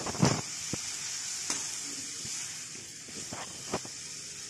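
Diced vegetables (tomato, capsicum, carrot, onion) sizzling in oil in a steel kadhai, with a steady high hiss. A metal spatula scrapes and stirs them against the pan a few times, most strongly about half a second in and again near the end.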